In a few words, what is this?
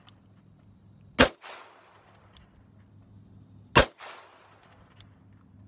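pistol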